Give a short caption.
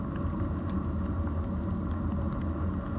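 Heavy rain falling steadily on a corrugated roof and foliage, with scattered sharper clicks of individual drops.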